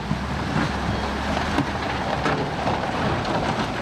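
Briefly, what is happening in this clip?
Heavy earthmoving machine's diesel engine running under load with a steady low drone whose pitch shifts now and then, over a rumble of gravel and clattering steel.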